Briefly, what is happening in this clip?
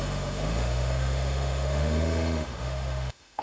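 A few sharp clicks.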